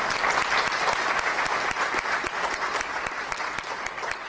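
Audience applauding: dense clapping from a large crowd that slowly weakens and stops near the end.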